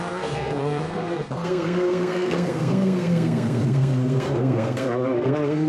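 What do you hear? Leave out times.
Rally car engines at full throttle on a stage, the revs rising and dropping again and again through gear changes as the cars pass. Several short passes are cut together.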